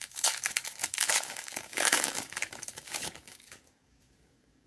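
Metallic plastic wrapper of a Kayou Naruto trading-card booster pack crinkling and tearing as it is pulled open by hand, a run of crackles that stops about three and a half seconds in.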